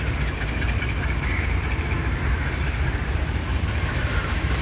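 Diesel-electric locomotive of the M10A class pulling a train out of the station, heard as a steady low rumble with no rhythm to it. A single sharp tap comes right at the end.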